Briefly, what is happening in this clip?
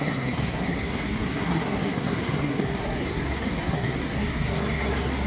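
Air-medical helicopter hovering low: a steady high turbine whine over the continuous noise of its rotor.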